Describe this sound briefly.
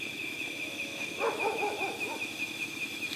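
Night insect chorus of crickets: a steady high pulsing trill over a lower steady drone.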